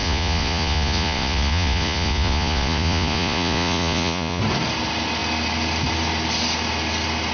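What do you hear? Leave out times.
Diesel engine of a Volvo FH16 750 truck, a 16-litre straight-six, running with a steady low drone.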